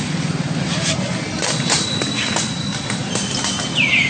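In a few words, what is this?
animal chirps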